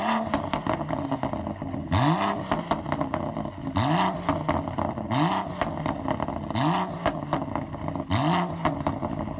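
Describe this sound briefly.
BMW M2 (F87) turbocharged straight-six breathing through an MG Motorsport aftermarket exhaust, revved repeatedly at standstill.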